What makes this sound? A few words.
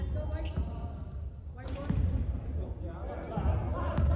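basketball game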